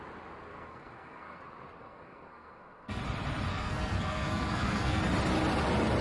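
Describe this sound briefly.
Highway traffic noise: a passing vehicle fading away.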